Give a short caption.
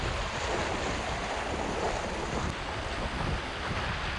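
Strong wind buffeting the microphone with a low rumble, over choppy sea waves washing and splashing against a rocky shore. The wind and waves are rising as the weather turns.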